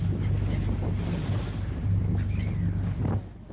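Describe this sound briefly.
Wind buffeting the microphone and water rushing past a moving boat, over the steady low hum of the boat's engine.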